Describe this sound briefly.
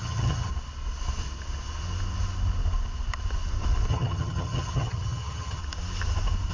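A 150 hp outboard motor runs at speed, driving a small boat through rough seas. A heavy low rumble sits under the rush of the churning wake and spray.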